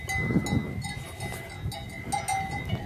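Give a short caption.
Bells worn by grazing livestock ringing on and off as the animals move.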